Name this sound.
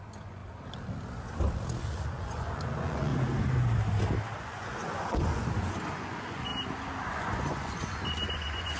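car door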